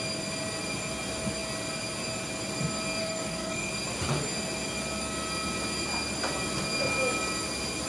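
Steady jet airliner cabin noise: a low rush of engines and airflow with several steady high whines, and a few light knocks.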